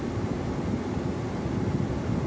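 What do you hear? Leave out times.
The 2002 Ford F-150's A/C blower pushing air out of a dash vent: a steady rush of air. The air is cooling down, a sign that the newly replaced blend door actuator is now sending the air through the cold side.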